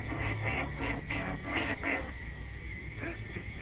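A quick run of about eight short calls, roughly three to four a second, which stops a little past halfway, over a steady high drone of crickets.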